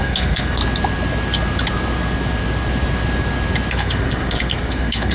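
Computer keyboard typing: two short runs of keystrokes, the second starting about three and a half seconds in, as numbers are entered into form fields. A faint steady high-pitched tone runs underneath.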